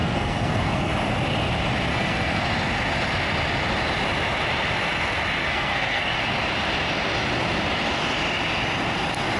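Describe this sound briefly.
Boeing 737-800's CFM56-7B jet engines at takeoff thrust during the takeoff roll and liftoff: a loud, steady roar.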